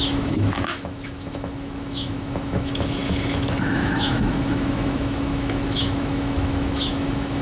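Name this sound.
cotton swab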